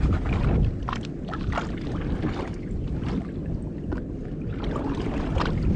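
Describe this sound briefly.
Wind buffeting the microphone over water washing against a boat's hull at sea, with scattered short knocks and splashes.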